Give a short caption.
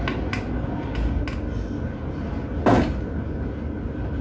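Scattered light clicks and taps from multimeter probes and a small circuit board with tactile push-button switches being handled.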